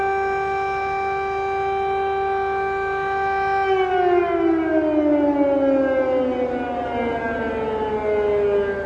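Air raid siren sounding a steady, loud tone, then winding down in a slow falling pitch from about four seconds in.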